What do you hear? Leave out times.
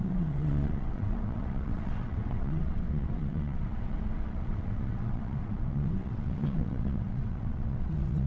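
BMW M240i's 3.0-litre turbocharged straight-six through a Quicksilver valved sport exhaust with the valves open, heard from inside the cabin on the move: the engine note rises and falls through the gears.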